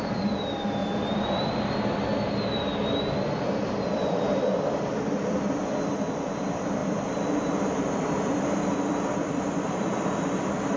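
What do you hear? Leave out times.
F-16 fighter jet noise heard from inside the cockpit in flight: a steady engine and airflow rush with low steady hums.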